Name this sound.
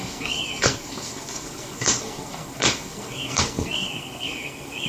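trading cards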